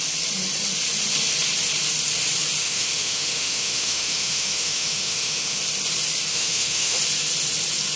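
Bacon strips sizzling steadily in a nonstick frying pan, frying in their own rendered fat with no oil added.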